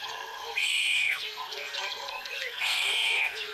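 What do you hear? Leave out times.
A chorus of animal calls: rapid repeated chirps and croaking calls from birds and frogs.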